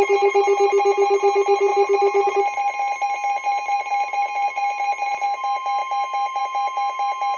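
Several weather alert radios sounding their alarms together for a severe thunderstorm warning: overlapping rapid beeping, about five beeps a second, with one of the beep patterns stopping about two and a half seconds in. About halfway through, a steady high tone joins in, the 1050 Hz weather radio warning alarm tone.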